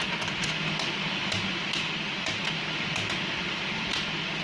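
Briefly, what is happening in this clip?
Sharp plastic clicks and taps, about a dozen at irregular intervals, from fingers and fingernails working at the battery and plastic casing on the underside of an Acer laptop, over a steady background hum.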